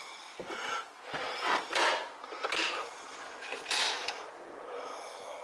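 Three short, sharp clicks close together near the middle, with faint rustling between them.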